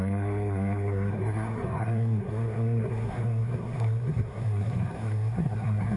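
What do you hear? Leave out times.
A personal watercraft or boat engine running at speed close to the microphone, its pitch wavering up and down, with a steady rush of wind and water.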